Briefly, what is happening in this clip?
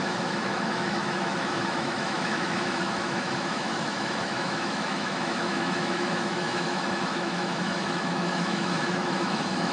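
Steady rush of jet engine and airflow noise inside an airliner cabin as it taxis.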